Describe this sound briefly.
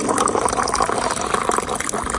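Hot drink poured in a long, steady stream from a stainless steel vacuum flask into a mug.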